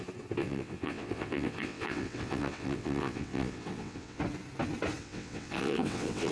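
Irregular hard plastic clicks, knocks and rattles as an electric chopper's clear plastic bowl is handled and lifted out of its cardboard box, with a busier clatter about five and a half seconds in.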